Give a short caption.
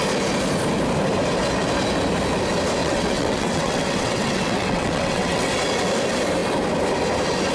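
Freight cars of a BNSF mixed freight train rolling past close by: a steady rumble and clatter of steel wheels on the rails, with a thin, high wheel squeal running through it.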